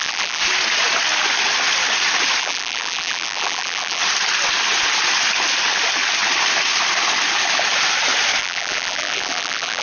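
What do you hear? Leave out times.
Fountain jets pouring into a shallow pool, a steady rush and patter of water, with small splashes from a dog wading through the water.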